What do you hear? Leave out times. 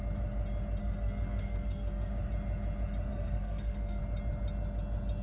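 Union Pacific freight train of covered hopper cars with a rear distributed-power locomotive passing through a grade crossing: a steady heavy rumble of wheels on rail, with a constant pitched hum held throughout.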